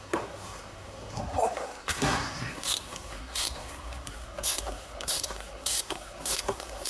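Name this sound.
ratchet wrench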